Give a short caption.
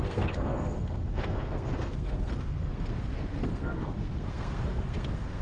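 Strong wind buffeting the microphone over water rushing and splashing along the hull of a J/99 racing sailboat sailing in about 25 knots of wind and a rough sea.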